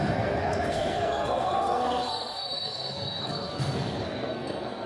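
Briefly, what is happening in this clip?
Basketball being dribbled and bounced on a wooden sports-hall floor during a game, the knocks echoing in the large hall.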